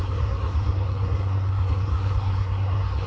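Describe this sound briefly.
Class 70 diesel locomotive's V16 engine running with a deep, steady sound as it hauls tank wagons slowly.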